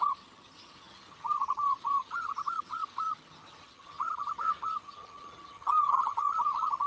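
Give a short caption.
Zebra dove (perkutut) singing loudly.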